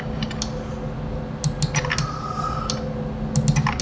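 Computer keyboard keys and mouse buttons clicking in three short clusters of quick clicks, over a faint steady hum.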